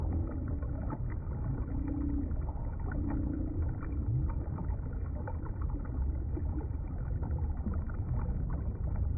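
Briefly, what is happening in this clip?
Shallow river water running over a rocky bed: a steady, muffled rush with many small trickles and splashes.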